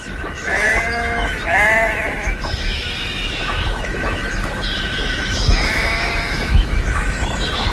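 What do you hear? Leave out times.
A flock of sheep bleating: separate calls with pauses between them.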